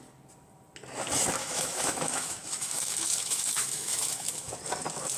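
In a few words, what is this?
packaging wrap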